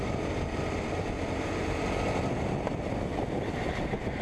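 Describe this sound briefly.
A 9 hp rental go-kart's single-cylinder engine running hard on track.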